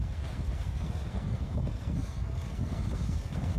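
Uneven low rumble of wind buffeting a phone microphone outdoors, with faint irregular knocks.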